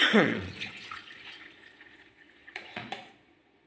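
Frothy sugarcane juice poured from a jug into a stainless steel bowl, splashing loudly for about a second and then trickling away. Two light knocks follow near the end.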